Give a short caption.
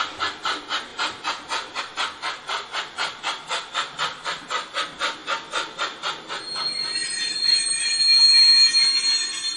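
Gauge 1 model of a Prussian T3 (Baureihe 89) steam tank locomotive running.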